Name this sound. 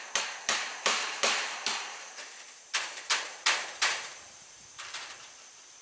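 hammer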